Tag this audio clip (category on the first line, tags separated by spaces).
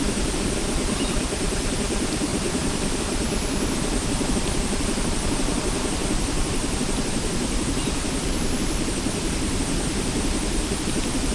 Soundscapes > Nature
Dendrophone soundscape weather-data field-recording nature sound-installation phenological-recording natural-soundscape raspberry-pi data-to-sound artistic-intervention alice-holt-forest modified-soundscape